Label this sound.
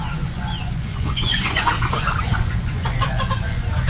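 chicken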